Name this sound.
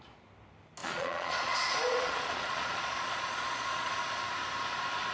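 milling machine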